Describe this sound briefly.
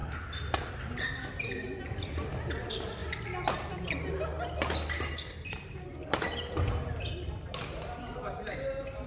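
Badminton rackets striking a shuttlecock in a doubles rally: sharp hits at irregular intervals, ringing in a large hall, with players' voices beneath them.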